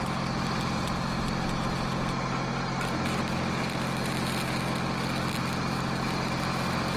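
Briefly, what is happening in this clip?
Telehandler engine idling steadily, an even hum that holds one pitch.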